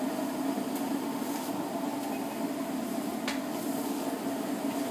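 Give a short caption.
Steady mechanical drone of bakery machinery in a tiled room, with a few light knocks from bread being worked in the tandoor with an iron rod.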